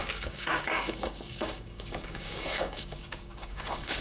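A sheet of card being folded in half and creased by hand: a few sharp taps in the first second and a half, then a longer rubbing stroke of fingers along the fold.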